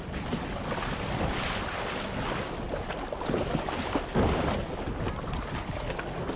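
Shallow seawater splashing and sloshing against a plastic kayak, with wind on the microphone; a louder splash comes about four seconds in.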